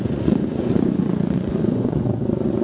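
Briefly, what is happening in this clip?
Honda Vario 125 scooter's single-cylinder engine running steadily at cruising speed, with wind noise over the microphone.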